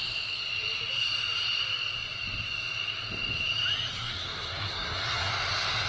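F-16 Fighting Falcon's turbofan engine running on the ground at low power: a steady high whine, its pitch rising slightly about four seconds in, over a low rumble.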